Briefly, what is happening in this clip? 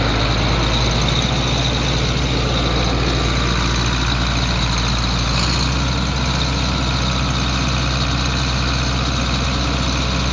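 John Deere 8640 tractor's turbocharged six-cylinder diesel engine running steadily, with a faint steady high whine alongside its low note.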